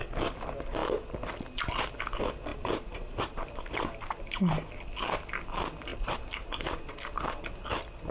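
Close-miked chewing of a mouthful of crisp salad: irregular wet crunches and mouth clicks, with one short hummed "mm" about halfway through.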